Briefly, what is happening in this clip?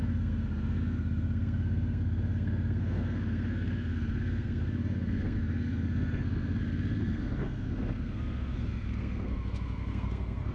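2018 Honda Africa Twin Adventure Sports DCT's parallel-twin engine running steadily on a dirt track, its note changing a few times as the speed changes, with occasional short knocks.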